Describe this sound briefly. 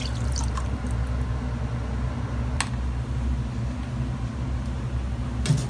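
Large aluminium pot of simmering broth.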